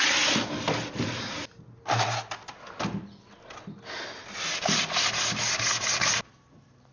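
Sandpaper rubbing on wooden boards by hand, in spells of back-and-forth strokes with short breaks. It stops about six seconds in.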